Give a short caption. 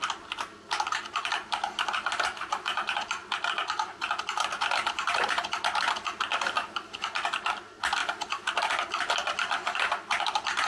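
Fast continuous typing, about 60 words a minute, on a hand-wired Dactyl Manuform split keyboard with silicone-lubed Gateron Brown tactile switches in a wood-filament case. The keystrokes come in a dense stream, broken by a few brief pauses.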